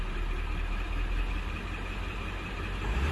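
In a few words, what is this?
diesel engine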